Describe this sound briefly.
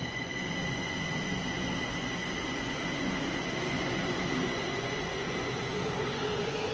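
Kaohsiung MRT electric train heard from inside the car as it pulls out of a station and speeds up into the tunnel: a steady high whine.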